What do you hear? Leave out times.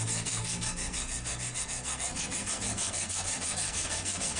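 Sandpaper strip rubbed by hand in fast, even back-and-forth strokes along a 5160 steel karambit blade, hand-sanding it toward a mirror polish.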